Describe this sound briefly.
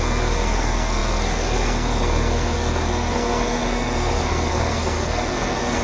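Steady, loud mechanical drone of a railway station, a deep hum under a wide hiss, with a faint tone that comes and goes.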